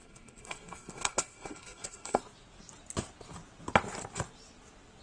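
Eating sounds: scattered clicks and smacks of chewing close to the microphone, with a few sharper knocks, the loudest about four seconds in.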